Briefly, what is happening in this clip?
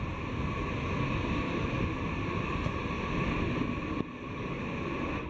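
Narrow-gauge steam locomotive blowing down its boiler.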